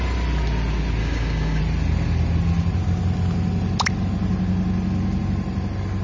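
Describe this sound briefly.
A car engine running steadily with a low hum.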